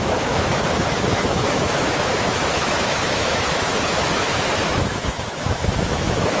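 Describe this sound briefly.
Waterjet cutting machine jet cutting through a plate: a loud, steady hiss with a few brief dips.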